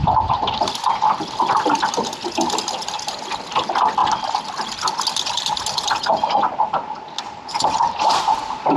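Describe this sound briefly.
Buzzbait retrieved across the surface, its spinning blade churning and gurgling the water with a rapid, steady clatter.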